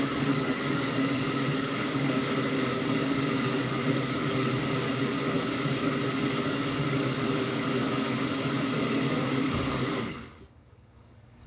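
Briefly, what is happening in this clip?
Electric countertop blender running, blending cantaloupe into a shake.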